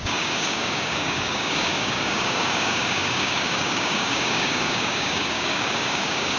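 Torrential typhoon rain pouring down in strong wind: a loud, steady, even hiss that sets in suddenly just after the start.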